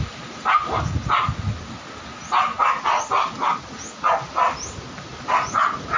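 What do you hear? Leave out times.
A dog barking repeatedly in clusters of short barks, over the steady rush of strong wind and rain.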